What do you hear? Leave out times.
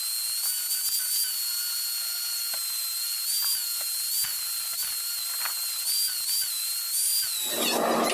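Handheld angle grinder with an abrasive disc running against a rusty steel blade, a steady high-pitched whine.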